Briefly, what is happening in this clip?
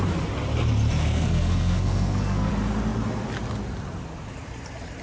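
A motor vehicle driving past close by.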